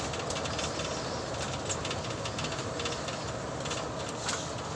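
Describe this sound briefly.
Cabin noise of a BRTC bus cruising on the highway: a steady drone of engine and tyre noise with scattered rattles and clicks from the bodywork.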